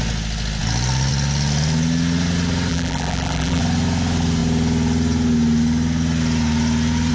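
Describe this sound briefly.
UAZ Hunter off-roader's engine labouring under throttle as it pushes through a muddy rut past the listener and pulls away.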